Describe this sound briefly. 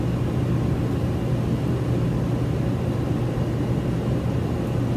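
Steady low hum with a faint hiss, unchanging throughout.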